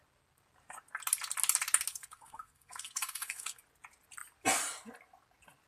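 Ducks dabbling in a steel bowl of watery feed: their bills chatter and slurp through the liquid in two bursts of rapid clicks, with one louder wet slurp about two-thirds through.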